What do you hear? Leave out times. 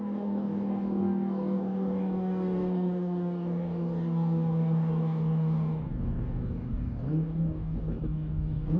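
2018 Lamborghini Huracan Performante's 5.2-litre V10 heard at the exhaust while driving.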